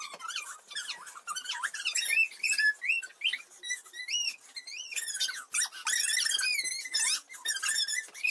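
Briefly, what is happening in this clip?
High-pitched squealing and shrieking voices in quick, irregular bursts during rough play.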